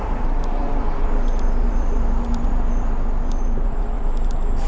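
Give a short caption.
Road traffic on a city street.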